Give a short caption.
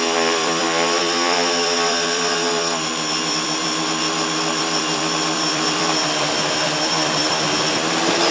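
A multirotor's electric motors and propellers, heard through the tricopter's onboard camera, running with a steady buzzing whine.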